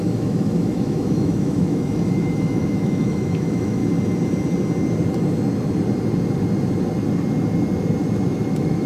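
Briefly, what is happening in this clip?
Steady airliner cabin noise during the descent to land.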